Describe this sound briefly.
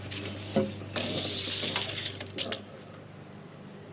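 Clicks and scraping of hand tools (tape measure, pencil and metal speed square) handled against a rough-sawn board while it is marked out.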